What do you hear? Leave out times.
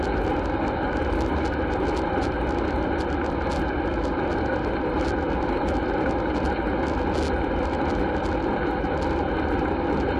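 Steady wind rush and tyre-on-asphalt rumble picked up by a handlebar-mounted camera on a moving road bike, with occasional faint ticks.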